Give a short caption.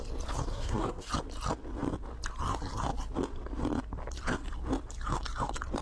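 Frozen passion fruit ice being bitten and chewed: a continuous run of crisp crunches and crackles as the ice breaks between the teeth.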